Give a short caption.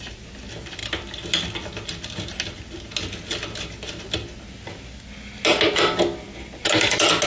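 Ratchet spanner clicking in short runs of rapid clicks as the nut holding a cable lug on a welder's internal terminal is done up.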